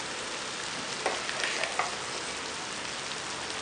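Steady, gentle sizzle from chicken and par-boiled basmati rice in a hot pan on the stove, with a couple of faint taps of a metal slotted spoon about one and two seconds in.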